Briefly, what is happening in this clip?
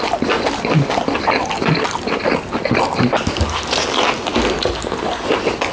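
Close-miked chewing and biting of a chicken shawarma wrap, with many short wet mouth clicks throughout.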